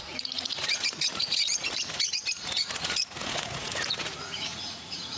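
A cage of lovebirds chirping and chattering, many short high calls overlapping, busiest in the first half.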